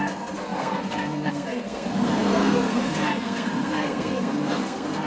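Voices talking, over a steady background of vehicle engine noise.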